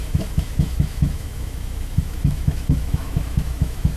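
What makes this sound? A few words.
pencil writing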